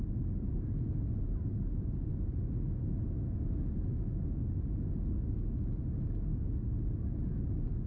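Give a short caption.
Cabin noise inside a Boeing 787-10 during the takeoff roll: the GEnx-1B turbofans at takeoff thrust and the aircraft rolling down the runway make a steady, heavy low rumble.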